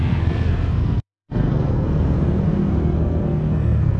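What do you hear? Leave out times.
Street traffic: motor scooters and a minibus driving past with their engines running.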